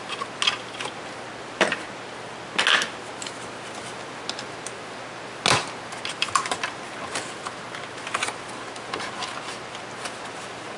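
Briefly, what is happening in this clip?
Scattered small clicks and taps of plastic and cable handling on a Lenovo ThinkPad E550 laptop as its internal cables and connectors are freed, some with a small screwdriver.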